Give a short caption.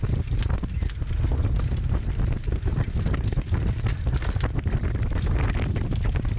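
Heavy wind buffeting a camera microphone on a harness-racing sulky moving at speed, with the horse's hoofbeats and the sulky's run over the dirt track under it.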